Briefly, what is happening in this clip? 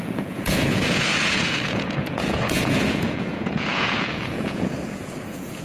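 Aerial fireworks shells bursting in a display.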